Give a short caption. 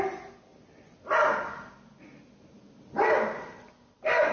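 Dogs barking at a cougar in repeated loud bouts, with short pauses between them.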